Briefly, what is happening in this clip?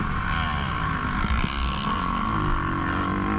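Kawasaki KX250F four-stroke single-cylinder dirt bike engine running hard, heard from on board, its revs rising and falling again and again as the bike is ridden around a motocross track.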